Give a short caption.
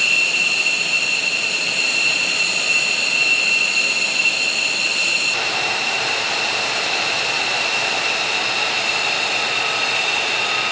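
Fighter jet engines idling on the ground: a steady high-pitched whine over a rush of noise.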